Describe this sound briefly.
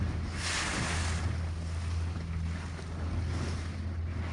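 A houseboat's motor running with a steady low drone, under water rushing and splashing along the hull and wind buffeting the microphone.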